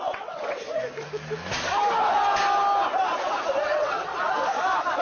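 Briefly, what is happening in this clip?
Several people talking and calling out over one another.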